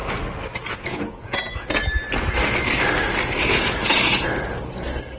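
Small metal parts of a satellite dish mount, screws and bolts, clinking as they are handled. There are a few light ringing clinks about one and a half to two seconds in, and another tap a little after four seconds.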